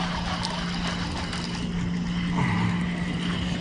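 A boat motor running with a steady, even hum.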